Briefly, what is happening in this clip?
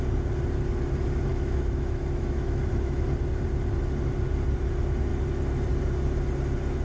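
Light sport aircraft's piston engine and propeller running steadily at low power, heard from inside the cockpit.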